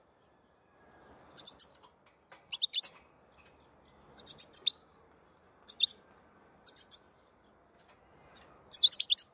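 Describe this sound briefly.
European goldfinch singing.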